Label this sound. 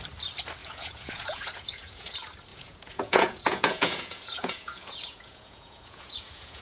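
paper rustling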